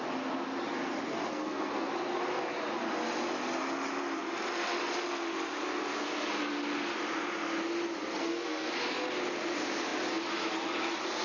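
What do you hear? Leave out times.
A field of super stock race cars running laps on a dirt oval. Their engines make a continuous loud drone whose pitch rises and falls a little as cars come round and pass.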